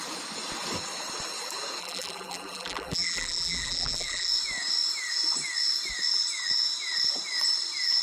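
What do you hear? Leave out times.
Night insect chorus with steady high-pitched trilling.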